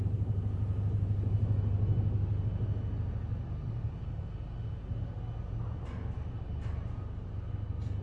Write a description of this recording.
Sound rich lift in Bilbao industrial quarters. Recorded with Zoom H6 XY stereo mic.